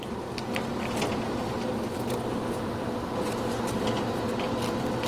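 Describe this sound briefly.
Steady mechanical hum.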